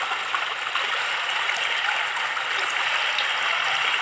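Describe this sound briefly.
Running water making a steady, even rushing sound, like a stream or a spring's outflow.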